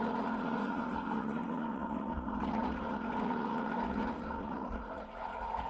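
Yamaha Ténéré 700's parallel-twin engine running steadily while the motorcycle cruises on a dirt road, heard from a camera mounted on the bike, with a low rumble of wind and road noise underneath.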